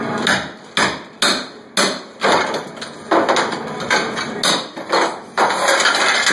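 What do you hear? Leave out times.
Claw hammer striking porcelain wall tile and breaking it off.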